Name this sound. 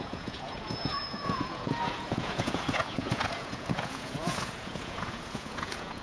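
horse hooves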